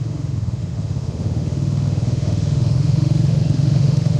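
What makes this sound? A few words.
vehicle engine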